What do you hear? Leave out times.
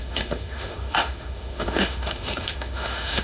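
Cardboard kit box being handled and turned over: scattered taps, scrapes and rustles.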